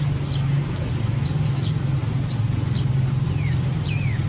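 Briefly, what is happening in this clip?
Steady high chorus of crickets or cicadas over a low, continuous rumble, with a few short bird chirps.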